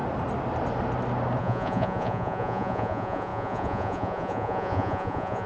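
Steady wind and road noise from riding an e-bike, with a low steady hum that fades about four and a half seconds in.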